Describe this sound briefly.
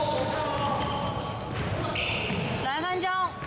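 Indoor basketball game: a ball bouncing on the hardwood court amid players' shouts and chatter, echoing in a large sports hall.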